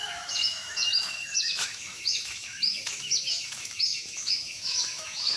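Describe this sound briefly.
Birds chirping.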